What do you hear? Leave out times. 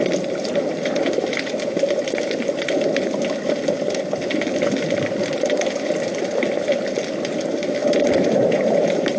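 Underwater ambience picked up through an action camera's waterproof housing: a steady muffled rush with scattered crackling clicks.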